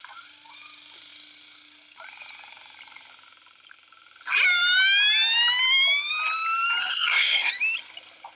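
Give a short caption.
Orca calls.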